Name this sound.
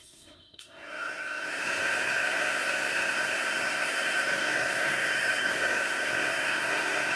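heat gun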